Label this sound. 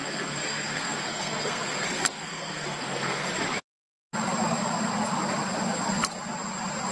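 ambient noise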